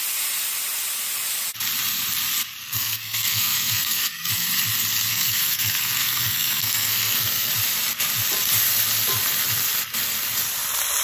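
Marinated oxtail pieces sizzling as they sear in hot olive oil in a Dutch oven, being turned with tongs. A steady frying hiss, broken by a few brief gaps.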